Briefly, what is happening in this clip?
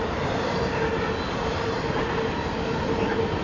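Freight cars of a long mixed train rolling past close by, wheels clicking over the rail joints with a steady rumble.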